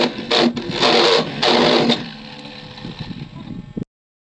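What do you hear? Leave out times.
Small DC motor of a homemade mini drill press running with a steady hum, while the bit bites into a small metal plate in loud grinding bursts.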